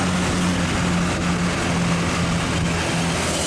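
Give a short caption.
Heavy bus engine droning steadily under load on an uphill climb, heard from close behind and alongside the bus over road and wind noise.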